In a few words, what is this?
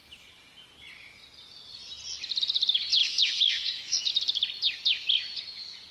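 sparrow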